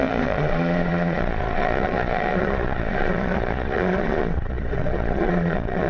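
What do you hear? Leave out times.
Jersey speed skiff's racing engine running hard at speed, its pitch shifting up and down, with wind and water rushing past the open cockpit.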